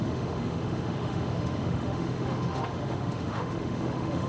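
Steady drone inside the cabin of an ATR 72-500 turboprop on the ground: a low hum with a thin, even whine above it.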